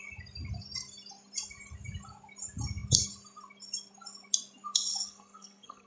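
Three sharp computer-mouse clicks over a steady low electrical hum, with scattered faint high chirps and a few low bumps.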